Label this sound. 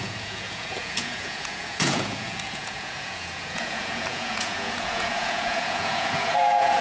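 steam whistle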